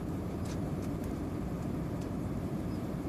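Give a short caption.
Cabin noise of an Airbus A320-232 on approach descent: a steady rumble of airflow and its IAE V2500 turbofan engines, with a faint steady hum.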